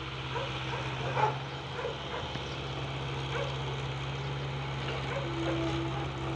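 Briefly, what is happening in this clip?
JCB tracked excavator's diesel engine running steadily under load as the machine dumps soil into a truck and digs.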